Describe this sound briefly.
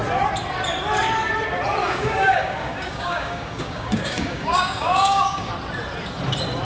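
A basketball bouncing on a hardwood gym floor during live play, echoing in a large gym, with spectators' voices and shouts throughout.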